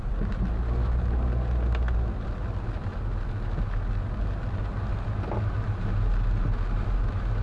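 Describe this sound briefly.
Car engine and tyre noise heard from inside the cabin while driving in the rain, with a steady low hum and scattered sharp ticks of raindrops hitting the windshield.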